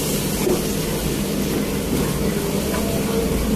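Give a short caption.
Flour sizzling in melted butter in a non-stick frying pan while it is stirred with a wooden spatula, roasting into a roux for white sauce. The sizzle slowly dies down.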